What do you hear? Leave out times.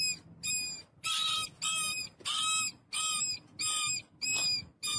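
Mice squeaking.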